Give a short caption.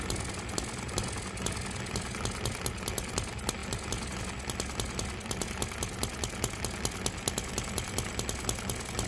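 Microcosm M94 hit-and-miss model engine running, with a steady mechanical whir and sharp clicks of its firing strokes coming at uneven intervals.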